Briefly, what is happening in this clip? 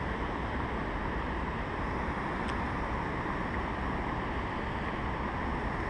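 Steady rush of white water pouring over a low-head dam spillway and churning below it.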